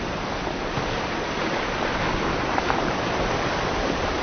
大漢據點, Nangan Township - Big Wave
On the bank, Big Wave
Zoom H6 +Rode NT4